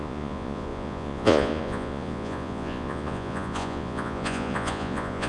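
Table tennis rally: the plastic ball clicking off the table and the rubber bats, a few hits a second, starting about two and a half seconds in. One loud thump comes about a second in.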